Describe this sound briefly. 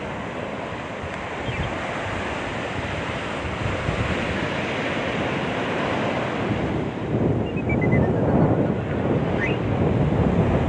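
Sea surf breaking and washing up a sandy beach in a steady rush that swells and falls with each wave, with wind buffeting the microphone.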